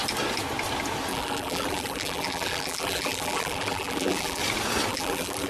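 Steady road and engine noise inside a moving patrol car, with scattered light ticks and crackles and one dull thump about four seconds in.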